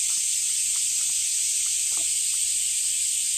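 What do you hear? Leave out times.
Steady, high-pitched chorus of summer cicadas, a dense buzzing hiss with a fine pulsing texture, with faint scattered clicks beneath it.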